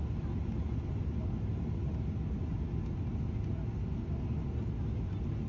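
Steady low rumble of a Boeing 777-300 airliner heard from inside the cabin, the engines and the airflow over the fuselage, as it flies low on approach.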